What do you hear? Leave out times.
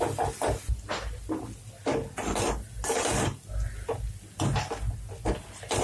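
Metal perforated skimmer spoon scraping and knocking against a metal kadhai as stir-fried noodles are tossed and mixed, in irregular clatters.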